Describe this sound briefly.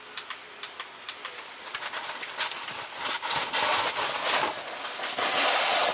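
Camping gear being handled on a gravel pitch: a run of sharp clicks, knocks and light metallic clinks.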